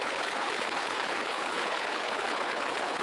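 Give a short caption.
Motorcycle cruising at steady speed, heard from the rider's seat: a loud, even rush of wind and road noise over the engine, with no changes in pace.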